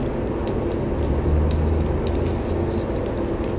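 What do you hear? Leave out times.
Clear plastic tape being pulled along and pressed down onto a copper circuit board, with light crinkling and crackling over a steady low hum.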